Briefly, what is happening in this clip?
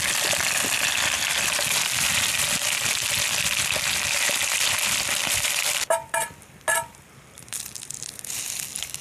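Silkworm pupae and eggs sizzling in vegetable oil in a frying pan, a steady hiss.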